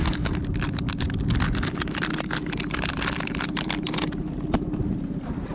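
A boat's engine running steadily, with a dense run of rapid clicks over it that stops about four seconds in.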